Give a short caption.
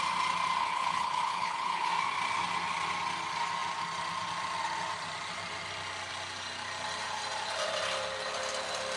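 Compact 20V cordless reciprocating saw cutting through steel bar stock held in a vise. The blade makes a steady buzzing rasp in the metal, and its pitch drifts up and down with the motor speed.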